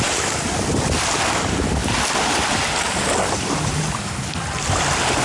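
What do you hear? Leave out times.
Ocean surf breaking and washing up the beach in repeated surges, with gusty wind rumbling on the microphone.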